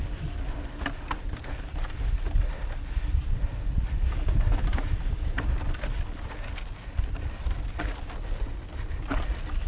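Wind buffeting the microphone of a GoPro on a mountain bike ridden fast along a dirt and rocky singletrack, a steady low rumble. Many short clicks and rattles from the bike and its tyres over the rough trail run through it.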